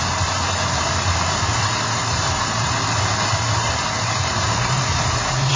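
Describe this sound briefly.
Soldering torch flame hissing steadily while heating a sheath for soldering, over a low hum.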